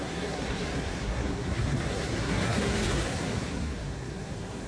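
Ocean surf washing up a sandy beach: a wave's wash swells with a rushing hiss about halfway through, then eases as it spreads over the sand. Wind buffets the microphone, adding a low rumble underneath.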